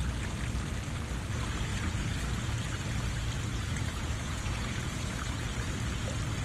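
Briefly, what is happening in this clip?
Water running in a steady, unbroken flow.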